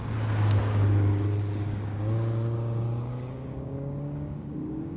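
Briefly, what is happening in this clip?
A car running an autocross course.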